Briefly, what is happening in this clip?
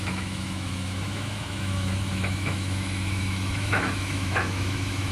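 Komatsu PC200-8 excavator's six-cylinder diesel engine running steadily as it digs, with a few knocks along the way.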